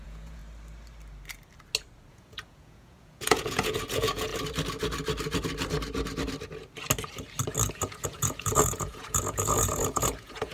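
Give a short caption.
Eggs being beaten with a utensil in a stainless steel bowl.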